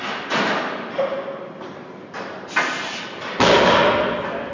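Loaded barbell set down on the floor between deadlift reps about three and a half seconds in: a heavy thud with the weight plates ringing after it. Two lighter knocks come earlier, a little after half a second and near the three-second mark.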